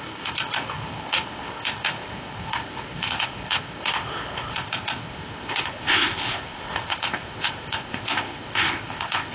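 Hot glue gun clicking as its trigger is squeezed in short strokes to feed glue onto the posts of a 3D-printed plastic housing: a string of sharp, irregular clicks, a few a second, over a faint low hum.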